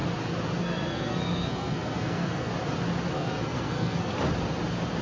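EMU500 electric multiple unit standing at the platform with its onboard equipment running: a steady noise under a low hum that swells and fades about once a second. A single light click comes about four seconds in.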